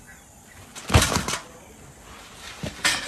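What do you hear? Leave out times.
A few dull thumps and knocks from work at a bakery table, about four in all.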